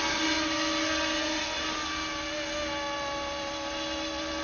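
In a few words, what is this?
RC helicopter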